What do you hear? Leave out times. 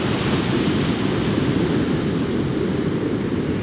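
Ocean surf washing onto a beach, with wind buffeting the microphone.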